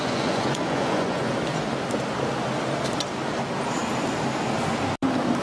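Steady street noise with passing traffic, with a few faint clicks of a metal pick against the cast-iron bread mold. The sound cuts out for an instant about five seconds in.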